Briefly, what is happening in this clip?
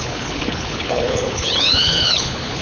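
Outdoor ambience: a steady background hush with scattered faint high chirps.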